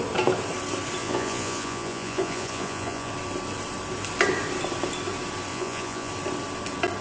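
Chopped onions sizzling steadily in olive oil in a pan as they sweat toward translucent, with a few sharp clinks of a utensil against the pan.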